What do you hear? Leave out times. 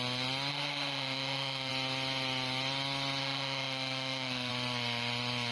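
Stihl MS440 two-stroke chainsaw cutting through a durian tree trunk under load, its engine pitch rising and falling slightly as the bar is worked through the wood.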